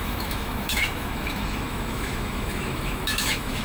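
Metal spatula scraping and clinking against a steel wok while stirring, with a few sharp clinks that ring briefly: near the start, about a second in, and a little after three seconds. A faint, steady hiss sits under them.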